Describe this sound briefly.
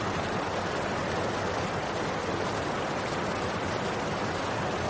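Fountain water pouring in a steady column from the spout of a giant hanging-teapot sculpture and splashing into the basin below: an even, continuous rush.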